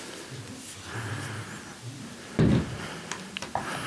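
Light handling noise around a cardboard box, with one solid thump about two and a half seconds in as the night vision unit is set down on a wooden tabletop.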